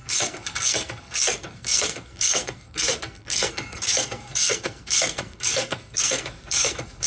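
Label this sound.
ratchet wrench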